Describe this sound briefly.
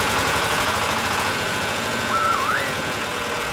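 Single-cylinder diesel engine of a two-wheel walking tractor idling with a steady, even chugging.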